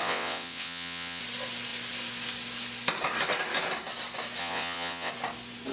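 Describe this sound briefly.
Sliced onions sizzling in hot oil in a frying pan as they are stirred and tossed with metal tongs.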